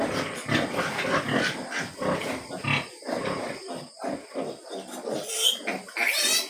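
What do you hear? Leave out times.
Piglets squealing as they are caught and held up by the legs for iron-vitamin injections.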